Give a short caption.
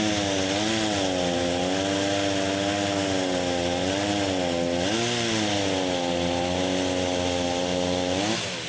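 Two-stroke chainsaw idling.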